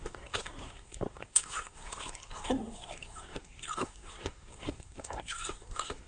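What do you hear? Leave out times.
Slushy ice frozen in the shape of a water bottle being bitten and chewed: dense, irregular crunching throughout.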